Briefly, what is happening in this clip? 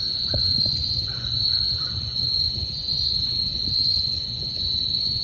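Steady, high-pitched chorus of insects in woodland.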